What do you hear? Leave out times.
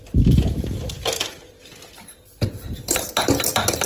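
Paper sachet rustling as chocolate sauce powder is poured into a pot of milk.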